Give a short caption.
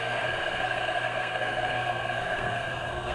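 DF64 single-dose coffee grinder, with 64 mm flat burrs, running steadily as it grinds an 18 g dose of beans.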